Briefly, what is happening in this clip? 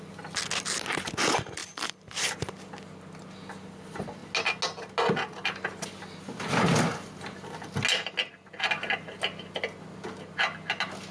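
Small bolt cutters and a soft-steel chain clinking and scraping as the jaws are set on a link and squeezed.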